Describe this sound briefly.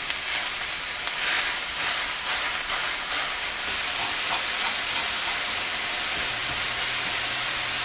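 Ground sausage sizzling as it fries in a hot, oiled cast iron skillet, with a utensil stirring and breaking up the meat.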